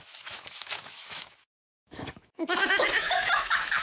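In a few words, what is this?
laughter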